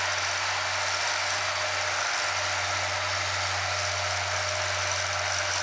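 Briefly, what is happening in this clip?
Crawler bulldozer's diesel engine running steadily under load as it pushes a pile of earth with its blade.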